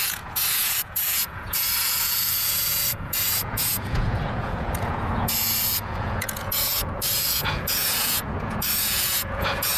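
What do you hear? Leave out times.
Aerosol spray paint can hissing as paint is sprayed onto a steel wheel.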